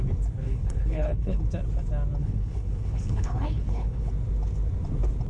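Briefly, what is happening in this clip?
Steady low rumble of road and engine noise inside a moving car's cabin, with indistinct voices talking now and then over it.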